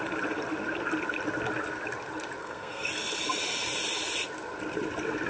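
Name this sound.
scuba regulator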